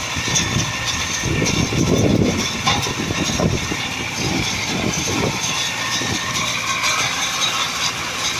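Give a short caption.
Concrete pump running steadily during a pour, a constant engine drone with a steady hum.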